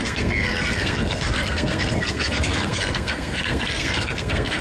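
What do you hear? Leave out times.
A flock of gulls calling again and again, over small waves washing onto the beach.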